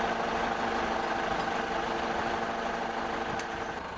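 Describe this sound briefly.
Bobcat S175 skid steer loader's diesel engine running at a steady speed.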